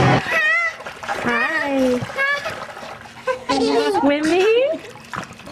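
Restaurant chatter cuts off about half a second in, giving way to light splashing in shallow water under the high voices of a baby and a woman.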